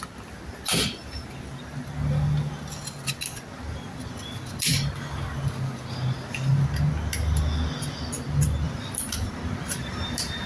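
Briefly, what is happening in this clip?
Utility knife shaving a bamboo skewer thinner, heard as about five sharp cutting clicks spread through, with lighter ticks between them.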